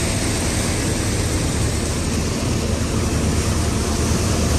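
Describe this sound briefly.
Tractor-powered thresher running steadily while threshing chickpea plants.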